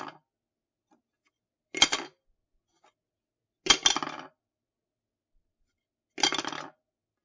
Sound effects > Objects / House appliances
wooden utensils a
Picking up and dropping some wooden utensils on a countertop multiple times.